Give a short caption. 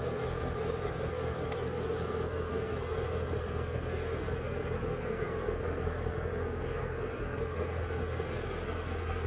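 Steady low engine drone from a large container ship's diesel engines and its escort tug, with a constant hiss over it.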